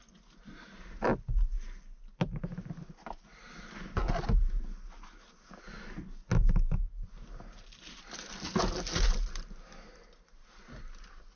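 Bottles and food containers being set down on a plastic cooler lid: several separate knocks and thuds, with a plastic bag rustling for a couple of seconds about seven and a half seconds in.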